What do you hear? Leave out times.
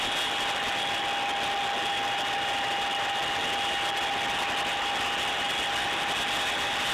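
Cabin noise of a tandem-rotor Chinook helicopter in steady cruise: a loud, unchanging turbine and rotor drone with a steady high whine over it.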